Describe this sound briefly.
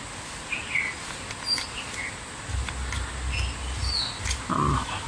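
Birds chirping in short scattered calls, with a few sharp clicks from small metal starter-motor parts being handled over a metal tray.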